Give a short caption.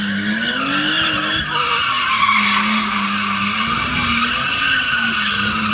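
Car engine driven hard, its revs rising and falling again and again as it is thrown through a cone slalom.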